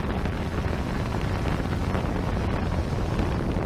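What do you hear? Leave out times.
Multirotor drone's motors and propellers humming steadily with wind rushing on the onboard microphone.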